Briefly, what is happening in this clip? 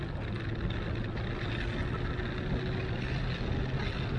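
Benelli (Huanglong) 600 motorcycle's inline-four engine running at a steady cruise, with wind and road noise on the microphone.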